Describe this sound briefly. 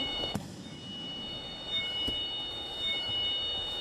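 Aikido breakfalls: a body slapping and thudding onto a rubber wrestling mat as a partner is thrown.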